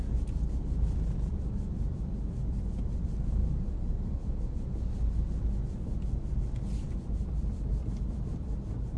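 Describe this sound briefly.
Steady low road and engine rumble inside a moving third-generation Honda CR-V's cabin.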